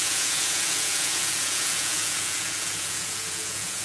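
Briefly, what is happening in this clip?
Tap water sizzling and hissing on a hot metal bahulu mould as it boils off in steam, during the seasoning of a new mould.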